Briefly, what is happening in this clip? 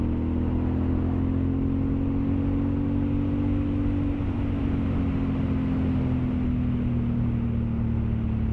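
Road vehicle engine running on the move, its pitch slowly rising and falling several times as the speed changes.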